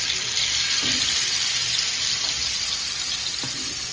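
Marinated chicken pieces sizzling in hot oil on a flat tawa, a steady frying hiss that slowly gets quieter.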